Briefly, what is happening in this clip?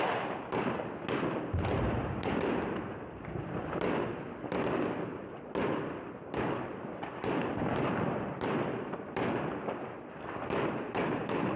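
Aerial fireworks going off.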